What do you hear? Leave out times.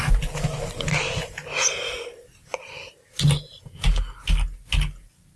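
Typing on a computer keyboard.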